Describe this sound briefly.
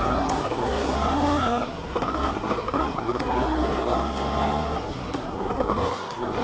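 Motorcycle engine running under way, its pitch rising and falling several times as the throttle is opened and eased off.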